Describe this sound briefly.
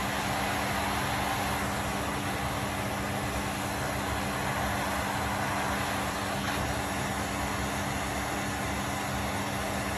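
Vacuum cleaner running steadily, a motor hum under a strong rush of air sucking through the hose nozzle.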